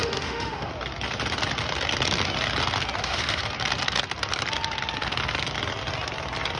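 Fireworks set off at close range: a dense, continuous barrage of crackling and bangs over a steady low rumble.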